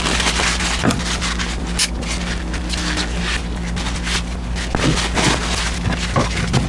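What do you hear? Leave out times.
Paper towel rubbing and crumpling over a steel part, with a few sharp knocks in between.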